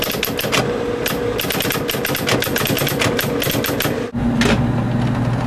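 Typewriter typing: keys striking the paper in quick, irregular runs of sharp clacks, which stop about four seconds in. A low steady hum follows.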